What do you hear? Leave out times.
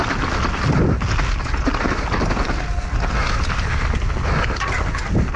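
Wind rushing hard over the microphone, with the rattle and knock of a downhill mountain bike ridden fast over rough ground.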